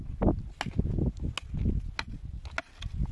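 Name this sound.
chopping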